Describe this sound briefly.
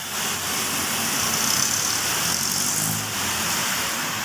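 Steady road traffic from a busy city street: cars, vans and motorcycles passing.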